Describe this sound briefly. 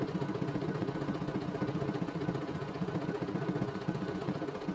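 CNY E900 computerized embroidery machine stitching a test design: the needle runs rapidly and steadily while the hoop is driven along.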